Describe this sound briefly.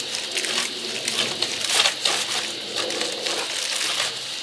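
Paint roller on an extension pole being worked back and forth in a foil-lined paint tray, the aluminium foil crinkling and crackling under each stroke.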